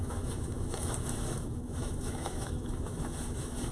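Soft, irregular rustling and crinkling of artificial flowers, ribbon and deco mesh being handled and pushed into place on a wreath, over a steady hiss.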